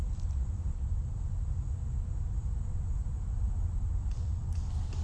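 Steady low rumble on the scope-mounted camera's microphone, with a faint steady high whine and a few faint clicks near the end.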